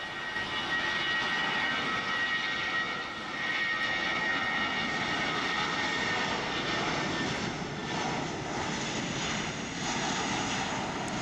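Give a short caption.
Airbus A320-232's twin IAE V2500 turbofans at takeoff thrust.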